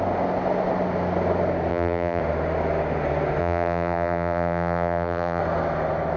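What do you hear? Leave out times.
UAZ-469 off-roader's engine running under load as it drives through rough grass.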